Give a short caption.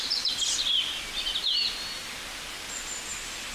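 Birds chirping over a steady outdoor hiss.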